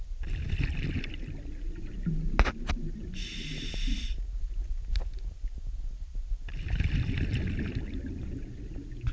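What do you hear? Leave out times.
Scuba diver breathing through a regulator underwater.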